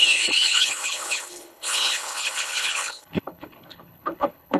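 Electric drill boring into a plywood frame, its motor whine wavering under load. It stops briefly at about one and a half seconds, runs again, and stops just after three seconds, followed by a few light clicks and taps.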